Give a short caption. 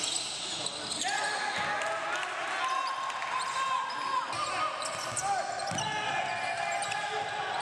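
Live basketball game sound in a large gym: a basketball bouncing on the hardwood court, with players' voices calling out over each other throughout.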